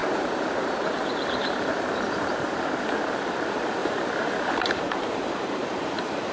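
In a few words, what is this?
ambient noise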